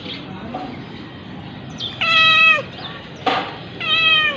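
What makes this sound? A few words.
cat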